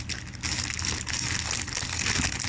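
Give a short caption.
Clear plastic bag of wooden mushroom plug-spawn dowels crinkling as it is handled and turned over, with the plugs shifting inside.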